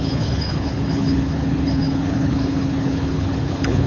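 Steady drone of a tanker ship's machinery heard on deck while it manoeuvres to berth: a constant hum over a low throb, with a rushing noise behind it.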